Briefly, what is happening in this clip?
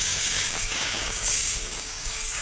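Compressed-air blow gun hissing steadily as it blows dirt away from around the fuel tank's sending unit.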